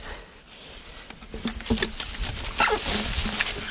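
Fallen branches and logs being pulled and shifted by hand, with scattered knocks and rustling of wood and leaves and short straining grunts from the man doing it. No chainsaw is running.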